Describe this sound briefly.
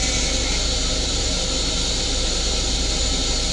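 M7 railcar toilet flushing.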